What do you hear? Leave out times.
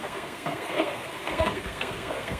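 Steady rain falling.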